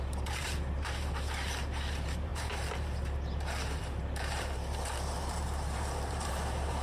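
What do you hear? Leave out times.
Rake and hand tools scraping and dragging through wet concrete, with many short scrapes and knocks, over a steady low hum.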